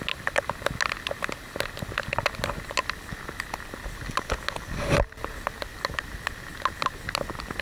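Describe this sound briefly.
Rain pattering on the boat and camera: a dense, irregular run of sharp ticks from drops striking close by, over a faint hiss.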